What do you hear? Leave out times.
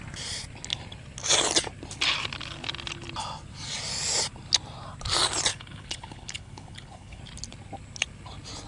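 A person eating cockles and small octopus by hand: repeated short biting, chewing and sucking sounds, with small clicks of the cockle shells being handled.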